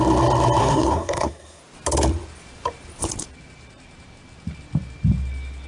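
Drill press running as it bores a hole in a pine block, stopping abruptly about half a second in. A few short clicks and knocks follow, then a few soft thumps near the end.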